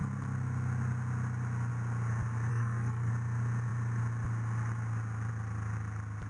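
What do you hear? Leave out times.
Vehicle engine running steadily at a constant low pitch while driving over a dirt and gravel track.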